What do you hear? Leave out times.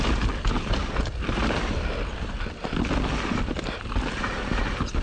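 Mountain bike riding fast down a rough trail: tyre noise over dirt and rocks with constant rattling and knocks from the bike over bumps, and wind rumbling on the microphone.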